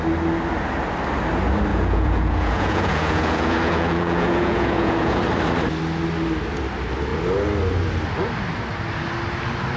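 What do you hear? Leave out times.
Road traffic passing close by, cars and vans rushing past one after another.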